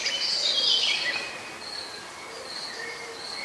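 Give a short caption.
Songbirds singing.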